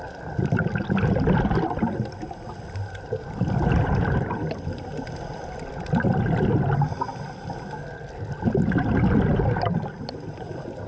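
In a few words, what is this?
scuba bubbles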